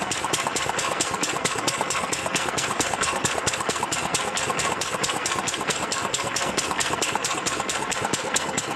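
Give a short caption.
A 1920s Crossley 1030 3 HP single-cylinder horizontal stationary engine running at a steady speed, a fast, even beat of firing strokes.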